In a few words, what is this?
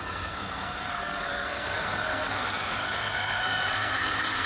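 crane hydraulic pump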